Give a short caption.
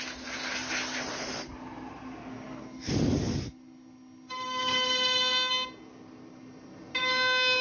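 CNC router spindle with an 8mm two-flute end mill cutting a pocket in pine.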